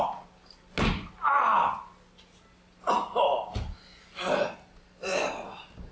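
A sharp thud about a second in, then a man's short gasps and groans of pain, with a softer low knock near four seconds.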